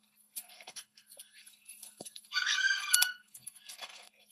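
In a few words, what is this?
chicken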